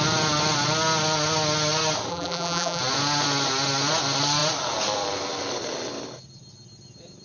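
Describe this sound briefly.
Chainsaw's two-stroke engine running hard while cutting a branch.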